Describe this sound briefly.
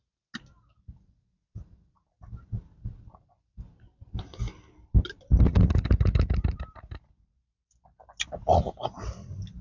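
A man coughing and clearing his throat after swallowing dry pre-workout powder.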